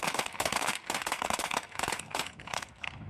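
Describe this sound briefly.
Sig Sauer M17 and M18 9mm pistols fired by several shooters on a firing line.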